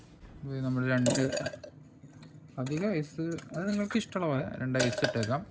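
Ice cubes dropped into an empty plastic blender cup, clinking and knocking against the plastic a few times, with a voice over them.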